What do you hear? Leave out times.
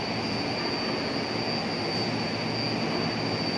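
Steady running noise of a waterproof LED strip extrusion line's machinery, with a constant high whine over a low hum.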